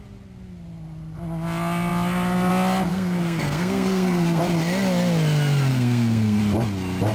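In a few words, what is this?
rally car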